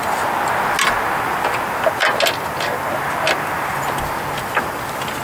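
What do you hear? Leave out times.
Scattered sharp clicks and light metal taps as a hood-strut mounting plate is handled and fitted against the hood hinge by hand.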